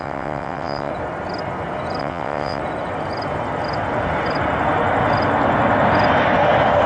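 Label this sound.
jet airliner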